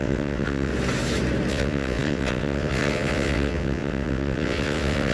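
Steady low rumbling background noise, with a few faint ticks in the middle.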